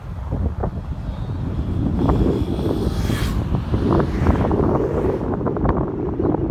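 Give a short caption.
Wind buffeting the microphone of a camera riding in a moving car, with the car's road noise underneath.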